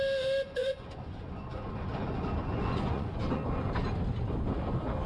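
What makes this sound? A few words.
steam whistle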